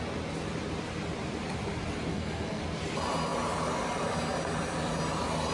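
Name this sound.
heat gun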